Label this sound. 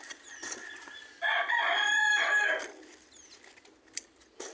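rooster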